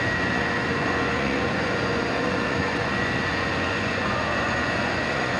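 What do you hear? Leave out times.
Three-spindle Makino Seiki CNC milling machine running, its spindle whining steadily as an end mill cuts a metal block.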